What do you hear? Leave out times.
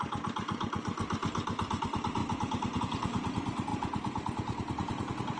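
Diesel engine of a loaded Tata dump truck running as it drives up to and across the railway tracks, growing louder as it comes closer, with a fast, even engine throb.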